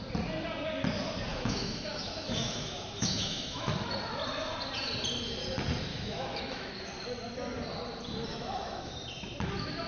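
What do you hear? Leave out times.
Basketball bouncing repeatedly on a hardwood gym floor during play, echoing in a large hall, with short high-pitched squeaks from players' shoes on the court.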